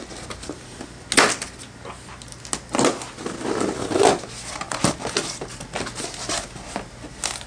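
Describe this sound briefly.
Cardboard shipping boxes being handled and unpacked: rustling and scraping of cardboard and flaps, broken by scattered sharp knocks and thumps.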